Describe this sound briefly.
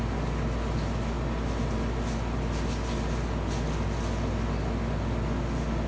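A steady, low background hum with an even haze of noise over it. A few faint, brief ticks sound within it.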